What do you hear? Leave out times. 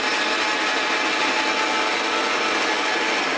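Electric blender motor running steadily at full speed, grinding dried red chillies with a little water in its small stainless-steel grinding jar, the pods breaking down toward a paste.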